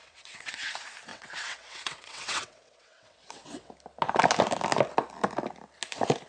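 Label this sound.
plastic bag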